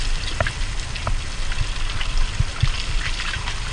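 Bicycle tyres rolling through wet mud: a steady low rumble with scattered wet squelches and splatters.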